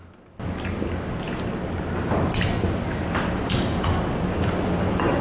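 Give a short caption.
Metal spoon and fork clinking and tapping against a glass dish while lomi noodles are lifted out of the broth, in scattered light strikes.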